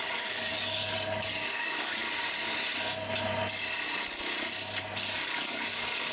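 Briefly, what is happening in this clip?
Turning tool cutting into a spinning wooden blank on a wood lathe, shaping it into a tulip. Over a steady hum.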